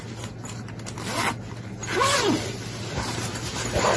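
Zipper on a nylon backpack pocket being pulled open, in two rasping pulls about a second and a half and two seconds in, the second one longer.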